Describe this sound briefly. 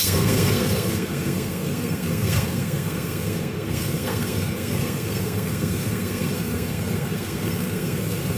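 A steady low hum of kitchen background noise. A few light, sharp taps and knocks come from hands, dough and utensils on the marble rolling board.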